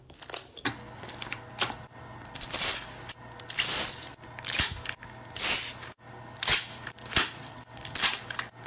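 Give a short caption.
Hands squeezing, pressing and kneading slime, making a run of sticky crackles and pops.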